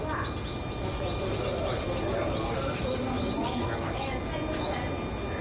觀音洞, Lüdao Township - in front of the temple
In the square, in front of the temple
Zoom H2n MS+XY